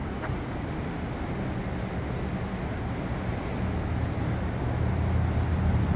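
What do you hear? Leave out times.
Fast-flowing river current rushing steadily.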